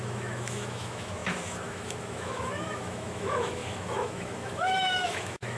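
Domestic cat meowing right next to a phone's microphone: a few soft chirping calls, then one louder, drawn-out meow about five seconds in. A single knock comes about one and a half seconds in, over a steady low hum.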